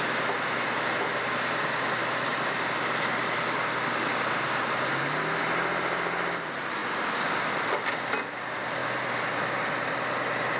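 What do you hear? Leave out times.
Single-turbo diesel engine of a John Deere pro stock pulling tractor at full throttle dragging the weight sled, its pitch slowly sagging under the load.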